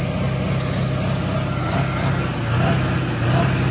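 Engine of a lifted pickup truck running steadily, a low, even drone.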